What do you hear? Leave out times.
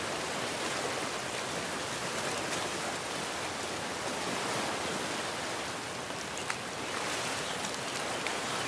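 Small sea waves washing onto a sandy beach.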